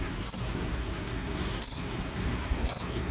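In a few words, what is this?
animal call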